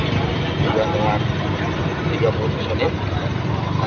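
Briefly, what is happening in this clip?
A man speaking in short phrases over the steady low hum of an idling engine.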